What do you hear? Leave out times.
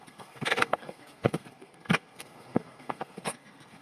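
Aluminum window-frame profiles clacking and knocking against each other and the wooden bench as the frame is shifted into place, an irregular run of short, sharp knocks.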